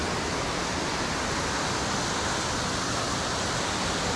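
Whitewater rapids of a mountain river rushing close by: a loud, steady, unbroken rush of water.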